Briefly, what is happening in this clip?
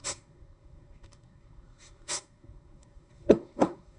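Scattered clicks, taps and paper rustles of hands handling an aerosol spray paint can and a paper-wrapped camera.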